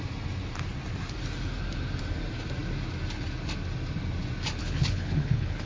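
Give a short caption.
Car driving, heard from inside the cabin: a steady low engine and road rumble with occasional light clicks and knocks.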